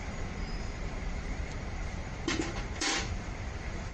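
Milk pouring from a steel pail into a metal milk can in a steady stream, then two sharp clanks about half a second apart, the second louder with a short ring.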